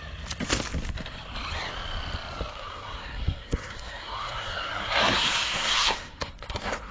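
A FUUY Sweep Pro 1/16 brushless RC car running on asphalt: its motor whine glides up and down in pitch as it speeds up and slows, with tyre noise and scattered knocks. About five seconds in it accelerates hard with a loud rising whine and tyre rush, then there is a clatter of knocks as it comes down off the jump on its wheels.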